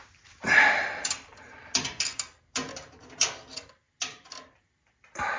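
A steel tape measure being handled and set against a chrome bumper: scattered sharp clicks and taps at an uneven pace, with a couple of short rustles.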